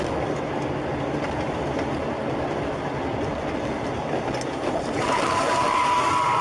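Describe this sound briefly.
Steady road and engine noise of a car driving.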